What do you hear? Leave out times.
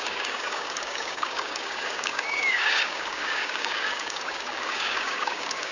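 Steady trickling, running water.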